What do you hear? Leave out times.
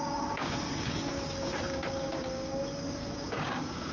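JCB 3DX backhoe loader at work, its engine and hydraulics giving a steady whine, with scattered knocks and clanks as the bucket digs and dumps soil into a tractor trolley.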